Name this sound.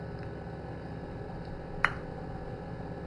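egg cracking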